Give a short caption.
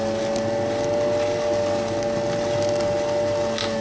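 Electric meat grinder running with a steady motor whine while its auger crushes crunchy cookies into crumbs.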